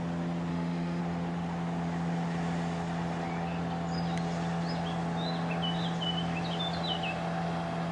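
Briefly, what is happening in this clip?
A steady engine hum holding one even pitch.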